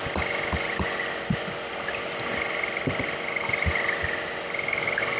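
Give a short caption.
Slow, irregular typing on a MacBook keyboard.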